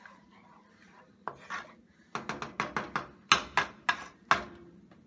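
A wooden spatula scrapes around the sides of a metal sauté pan of thick spinach sauce. About ten quick strokes start about a second in, and one last stroke comes near the end.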